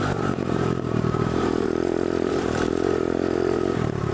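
SSR DX 110cc pit bike's single-cylinder four-stroke engine running under throttle while riding over rough dirt. Its note drops right at the start, holds, dips briefly about four seconds in and picks up again.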